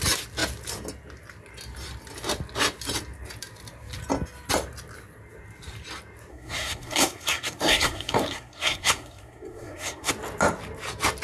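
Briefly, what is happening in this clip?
A hilsa fish being scraped and rubbed by hand over a steel bowl. Irregular rasping scrapes come in short clusters, with a few sharper clicks among them.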